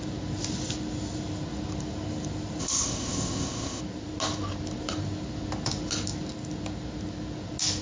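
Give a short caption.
Small sharp plastic clicks and snaps of a pry tool working the ribbon-cable connector latches and case clips of an HP ProBook laptop.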